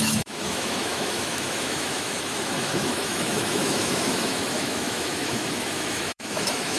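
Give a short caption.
A utensil clinks and scrapes in a frying pan as food is stir-fried, over a steady low hum.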